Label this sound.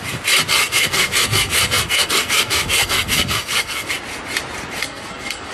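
hand saw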